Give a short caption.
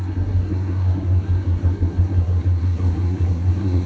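Norfolk Southern EMD SD40-2 diesel locomotives approaching, their 16-cylinder two-stroke engines giving a low rumble that grows louder.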